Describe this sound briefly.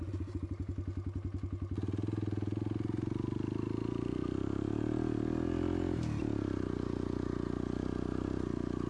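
Italika 200 cc single-cylinder motorcycle engine running slowly with an even chug.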